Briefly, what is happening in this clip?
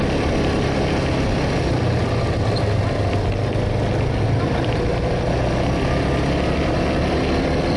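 Quad bike (ATV) engine running under way on a dirt track.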